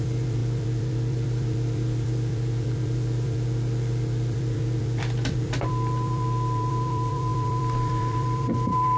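A steady low hum, then a few clicks about five and a half seconds in and a single steady test tone from the signal generator comes through the CB radio's speaker, getting louder near the end as the receiver's sensitivity is checked.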